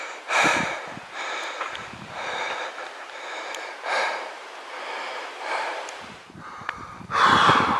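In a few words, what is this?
breathing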